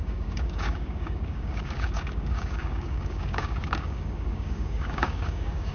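Steady low rumble in a car cabin, with several short sharp clicks scattered through it.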